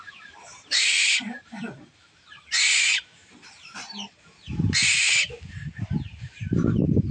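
Asian koel chick giving harsh, noisy begging calls for food, four calls of about half a second each, roughly every two seconds. Low rumbling noise comes twice in the second half.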